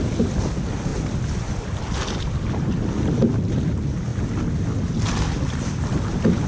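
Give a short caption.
Wind buffeting the microphone over water rushing along the hull of a llaut being rowed.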